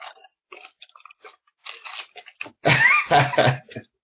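Hockey trading cards being handled and slid against one another by hand, making faint scattered crackly clicks. A brief, louder burst of a man's voice comes near the end.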